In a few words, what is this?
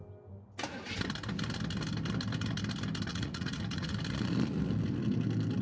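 car exhaust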